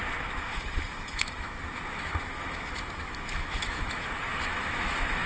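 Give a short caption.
Mountain bike ridden over a dry dirt trail, heard from a helmet-mounted camera: wind buffeting the microphone, tyres running over dirt and loose gravel, and scattered clicks and rattles from the bike.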